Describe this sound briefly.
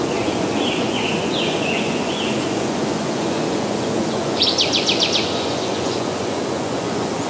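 Songbirds singing.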